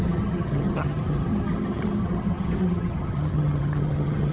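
A motor vehicle's engine running steadily, a low rumble under a hum that rises slightly in pitch about one and a half seconds in and settles back.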